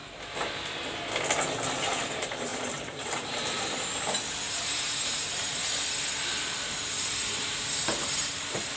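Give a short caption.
Red strawberry-flavoured soda poured from a plastic bottle into a large jar.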